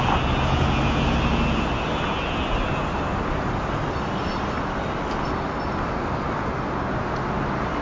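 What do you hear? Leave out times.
Steady city road traffic noise: cars and other vehicles running along the street.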